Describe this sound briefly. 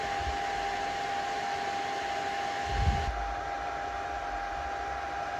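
Anycubic Kobra 2 Max 3D printer's cooling fans whirring steadily, with a thin constant whine. A few faint low knocks.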